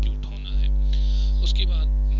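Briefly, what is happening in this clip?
Loud, steady electrical mains hum.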